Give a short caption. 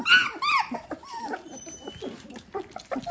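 Dalmatian puppies about three weeks old whining and squeaking in many short, high, rising-and-falling calls while they eat, with small wet clicks of eating in between.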